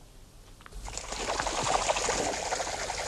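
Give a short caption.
Water splashing and churning at the lake's edge.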